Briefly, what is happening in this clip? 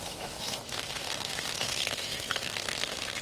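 Water running steadily from a hose tap and splashing.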